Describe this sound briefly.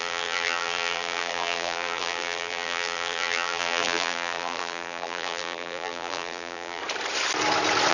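Water sloshing and trickling around small boats being launched in shallow water.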